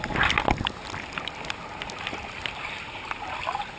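Underwater sound just after a plunge into the sea: a fading rush of bubbles, two sharp knocks a little over half a second in, then faint muffled water.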